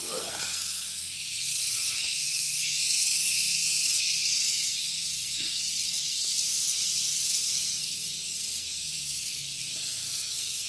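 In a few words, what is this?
insects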